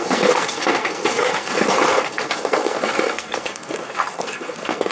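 Burning hardwood lump charcoal pouring out of a chimney starter onto an upturned galvanized steel garbage can: a dense run of clinks and clatters as the coals tumble onto the metal, thinning out toward the end.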